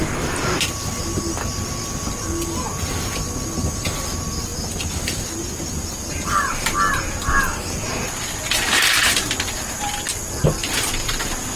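Insects trilling steadily in the background, with three short bird chirps a little past halfway. A brief rustle and a single soft knock follow a few seconds later.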